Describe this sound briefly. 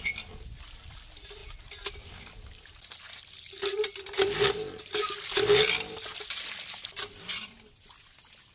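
Water from a cast-iron hand pump splashing and trickling into a steel bowl as sliced vegetables are rinsed.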